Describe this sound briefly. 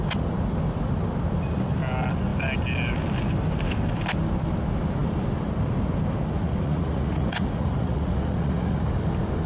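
A steady low engine rumble, with a few sharp clicks along the way.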